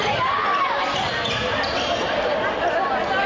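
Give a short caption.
Basketball game in a gymnasium: a basketball bouncing on the hardwood floor amid the continuous indistinct voices and shouts of players and spectators, echoing in the large hall.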